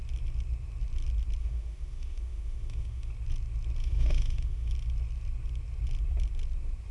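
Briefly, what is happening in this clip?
Off-road 4x4 driving on a rough trail.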